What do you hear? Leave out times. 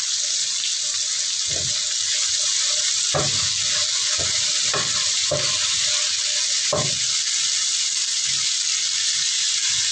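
Ground spice paste, tomato, lemongrass, ginger and shallots sizzling steadily in hot oil in a nonstick frying pan, sautéing until fragrant.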